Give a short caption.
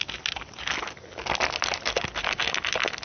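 Dogs crunching dry kibble from a plastic tray, miked up close.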